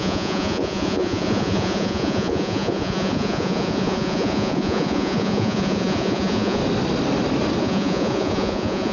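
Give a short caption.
Narrow-gauge steam train running, heard from a carriage window: steady rolling and rail noise.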